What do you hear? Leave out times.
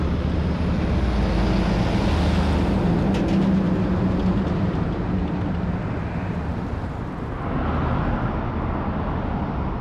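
Loaded diesel logging trucks passing close by one after another on a paved road, engines running with a low drone over tyre and road noise. The sound swells and fades several times as each truck goes by, with cars passing in between.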